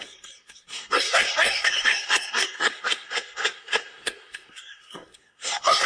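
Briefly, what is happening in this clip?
Hearty laughter in quick, high-pitched bursts.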